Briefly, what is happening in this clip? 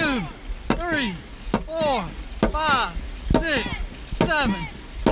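Dragon boat crew paddling in unison.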